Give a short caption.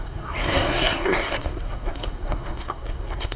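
Close-miked mukbang eating sounds: chewing and biting of egg curry and rice eaten by hand, a steady run of small wet mouth clicks.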